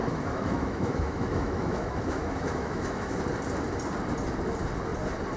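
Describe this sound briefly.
A Class 66 diesel freight train of coal hopper wagons rolling past at low speed over station pointwork, its wheels making a steady noise with no let-up.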